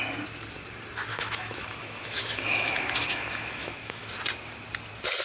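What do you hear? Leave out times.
Liquid Wrench penetrating-oil aerosol can: a sharp plastic click and a few small ticks as its locking nozzle collar is turned.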